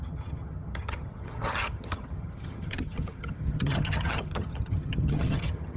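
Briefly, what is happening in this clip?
Hand saw cutting through dead ash wood with rapid back-and-forth strokes, in spells.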